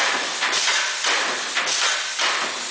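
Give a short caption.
YCH-6000B double-station card hot stamping machine running.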